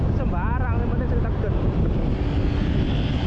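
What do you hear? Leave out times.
Wind rushing over the microphone of a moving motorcycle, mixed with engine and road noise.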